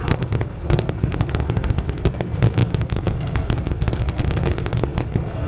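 Aerial fireworks display going off in a dense barrage: rapid bangs and crackles, several a second, thinning out just before the end.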